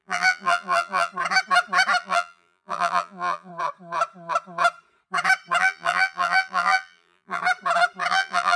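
Short reed goose call blown in rapid double clucks ('ha-hut, ha-hut'), worked into a calling cadence. The quick notes come in runs of about two seconds, with short half-second pauses between them.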